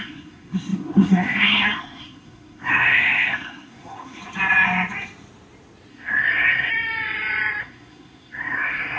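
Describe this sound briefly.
A cat screaming in long, drawn-out meows that rise and fall in pitch, about a dozen calls with short pauses between them, played through a television's speakers.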